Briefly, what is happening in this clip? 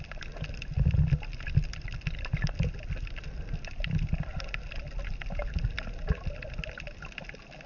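Muffled underwater sound of water moving around a submerged camera.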